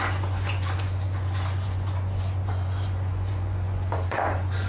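Unboxing handling noise: light rustles and taps as a drone's fabric carry case and its packaging are handled, with one louder, brief rustle about four seconds in as folded paper instruction leaflets are taken out. A steady low hum runs underneath.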